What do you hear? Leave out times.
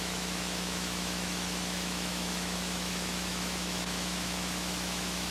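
Steady hiss with a constant low hum underneath: signal noise from a blank stretch of videotape with no programme recorded.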